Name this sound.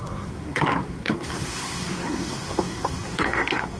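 knocks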